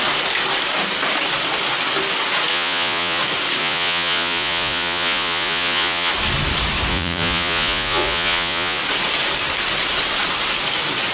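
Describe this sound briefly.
Steady heavy rain hissing, with many sharp individual drop hits.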